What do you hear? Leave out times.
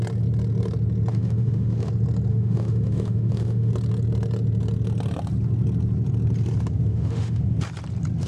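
An off-road vehicle's engine running at a steady speed close by.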